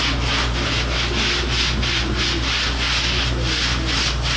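Self-tanning mitt rubbing gradual tanning lotion into the skin of a leg: quick, even back-and-forth swishing strokes, about four a second.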